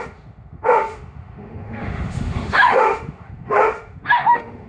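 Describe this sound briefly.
A husky puppy and a golden retriever barking back and forth.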